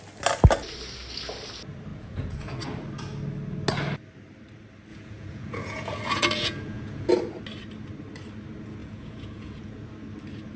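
Metal kitchenware clinking and scraping: a ladle scraping in an aluminium cooking pot and a steel plate lid handled on a serving pot. There are scattered sharp clinks, the loudest just past the middle and a couple of light ones near the end.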